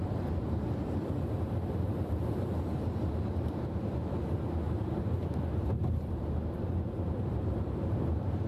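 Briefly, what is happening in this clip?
Steady low rumble of a car driving along a highway, heard from inside the cabin: tyre, engine and wind noise with no change in pace.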